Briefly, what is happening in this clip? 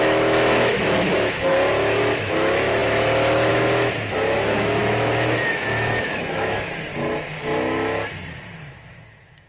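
Full-size Ford Bronco's engine revving hard and repeatedly under load as the truck climbs a snowy trail, the pitch rising and falling.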